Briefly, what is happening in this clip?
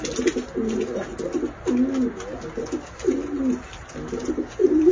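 Domestic pigeons cooing.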